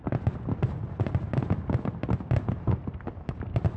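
Aerial fireworks bursting in rapid succession: a dense string of sharp bangs and crackles, several a second, some much louder than others.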